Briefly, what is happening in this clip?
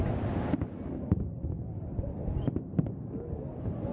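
Aerial fireworks exploding: sharp bangs and crackles at irregular intervals over a continuous low rumble.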